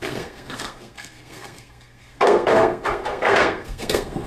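Cardboard packaging being handled: several scraping, rustling swishes of cardboard inserts and flaps sliding in a shipping box, louder in the second half.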